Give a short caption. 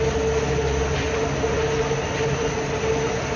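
Large dairy-barn ceiling cooling fans running: a steady mechanical hum with a constant mid-pitched whine and a low rumble underneath.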